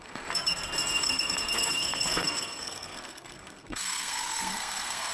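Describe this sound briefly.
Dry puppy kibble pouring from a bag into a ceramic bowl: a dense rattle of pellets with a clear ringing from the bowl, tapering off.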